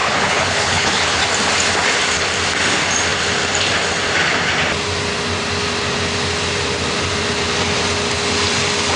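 Hydraulic demolition excavator with a concrete-crusher attachment working: its diesel engine and hydraulics run steadily with a constant whine as the jaws crush concrete and debris falls.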